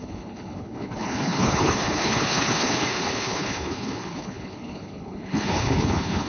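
Whooshing rush of a powder-and-metal-filings mixture blown into a burner flame and burning as a sparking fireball, in two surges: one building from about a second in, and a second starting suddenly near the end.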